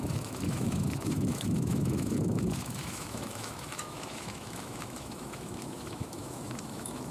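Wind buffeting the microphone in irregular low rumbling gusts for about three seconds, then a quieter steady outdoor hiss with a few faint clicks.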